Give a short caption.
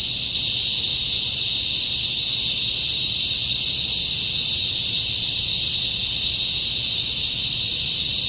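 Steady chorus of insects: a continuous high-pitched drone with no breaks.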